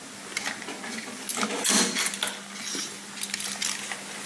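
Small clicks and taps of hands working the levers and film-path parts of a 1950s Marin film projector while threading film by hand, with one sharper click about two seconds in. A faint steady low hum comes in just after that click.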